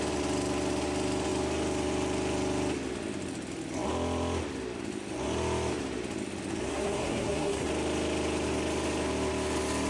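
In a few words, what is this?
brush cutter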